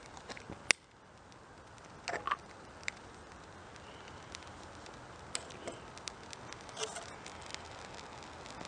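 Homemade multi-wick spray-can stove burning after lighting, with faint scattered crackles and ticks. One sharp click comes about half a second in.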